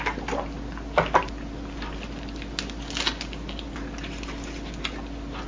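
Light crinkling and tapping of paper wrappers as pastries are handled: a paper-wrapped sandwich and a cream puff lifted from its paper liner. The clicks come in scattered clusters, loudest a little over a second in, over a faint steady hum.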